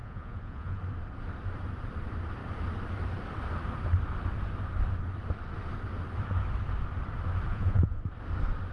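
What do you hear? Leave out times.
Wind buffeting the microphone of a first-person camera on a skier going fast downhill, a heavy rumble with constant thumps, over the hiss of skis running through loose powder snow.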